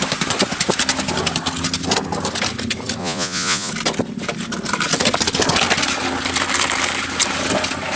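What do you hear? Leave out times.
Rapid pattering clicks of footsteps crunching over pebbles and shingle, with a low hum underneath.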